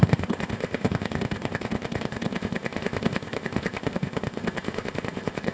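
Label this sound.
ATV engine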